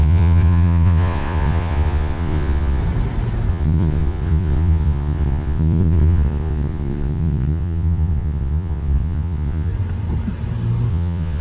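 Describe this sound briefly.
Jaguar XKR's supercharged V8 heard from inside the cabin while driving, its note climbing and dropping back several times as the car pulls away and changes gear, over steady road and tyre noise.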